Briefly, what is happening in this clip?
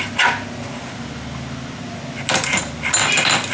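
Kitchen knife cutting slices of white bread on a cutting board.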